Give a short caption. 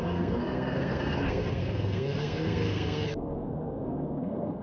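Stand-up jet ski engine running under power, its pitch rising and falling as the throttle changes through choppy surf, with water rushing and splashing against the hull.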